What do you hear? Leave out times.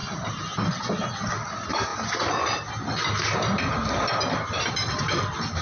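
Irregular metal clinks and knocks of steel bars turning screw jacks that are lifting a brick house.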